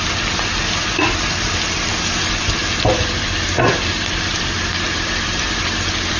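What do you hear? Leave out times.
Chopped onion, garlic and carrots sizzling in oil in a pan as they are stirred, a steady frying hiss with many small pops and clicks.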